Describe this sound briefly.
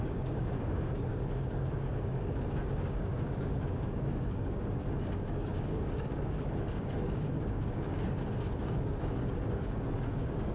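TEM2 diesel shunting locomotive's engine running steadily under load as it hauls a train of empty wagons, with a few faint clicks from the wheels on the rails.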